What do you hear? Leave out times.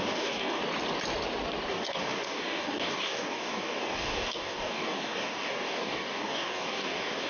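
Steady rushing of river water running over a rock bar, with a few faint clicks.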